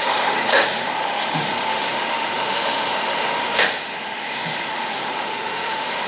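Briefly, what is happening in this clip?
Small electric motor and plastic gears of a K'nex roller coaster model running with a steady whine.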